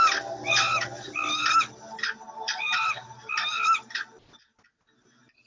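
Frightened infant rhesus monkey giving a series of high-pitched distress screams, about one a second, while clinging to its cloth surrogate mother. The calls stop about four seconds in.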